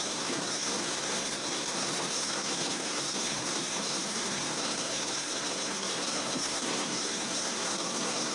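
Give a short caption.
Heavy rain pattering steadily on a conservatory's glazed roof, heard from inside beneath it: a dense, even patter of countless drops.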